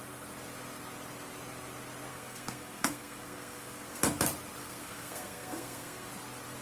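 Steady electrical hum of an induction cooktop running under a pan, holding several fixed tones. A few sharp knocks cut through it, the loudest a pair about four seconds in.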